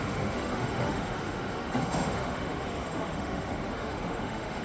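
81-717.6 metro train pulling out of an underground station and running off into the tunnel: a steady, loud rumble of motors and wheels on the rails that fades slightly as it recedes.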